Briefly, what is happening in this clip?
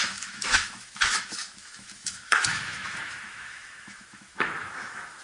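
Gunfire in close combat.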